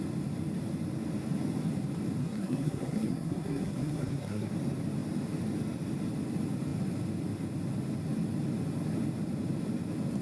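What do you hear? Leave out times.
Steady rumble of a Boeing 737-600's CFM56 engines and rushing air heard inside the passenger cabin during final approach and landing.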